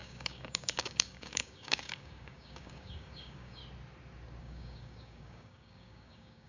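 Small clear plastic zip bag crinkling as it is handled and opened, a quick run of sharp crackles over the first two seconds. Then a small bird chirping faintly, short quick chirps falling in pitch, in runs of about three.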